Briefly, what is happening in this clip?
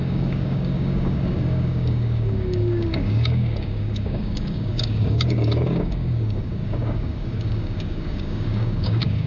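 2000 Subaru Impreza 3.0RS rally car's flat-six engine running at low, fairly steady revs, its pitch shifting slightly up and down a few times, with scattered light clicks and rattles.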